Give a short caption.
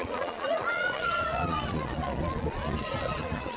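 Several people shouting and calling out over one another.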